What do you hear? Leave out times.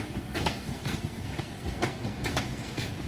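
Indian Railways passenger train coaches rolling past close by: a steady rumble of the bogies with a continuous clickety-clack of wheels over rail joints.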